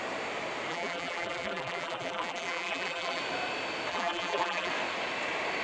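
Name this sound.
jet engine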